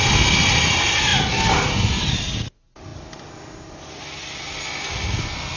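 Electric rotary hammer drill set to drill mode, boring a regular bit into a steel building girder, its motor running steadily under load. The sound cuts out abruptly a little under three seconds in, then the drilling comes back much quieter and slowly grows louder.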